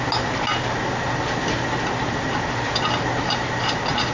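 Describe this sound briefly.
Light metallic ticking and clicking as a tap in a drill-press chuck is turned by hand.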